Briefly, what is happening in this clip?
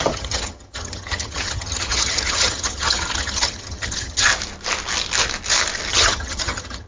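Foil wrappers of 2023-24 Panini Donruss basketball card packs crinkling and being torn open by hand, in irregular rustling bursts with short pauses.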